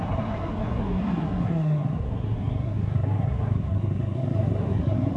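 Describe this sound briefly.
Motorcycle engine pulling away and revving up through the gears in several rising steps.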